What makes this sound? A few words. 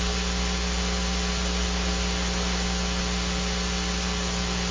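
mains hum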